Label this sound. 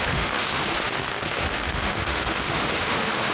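rain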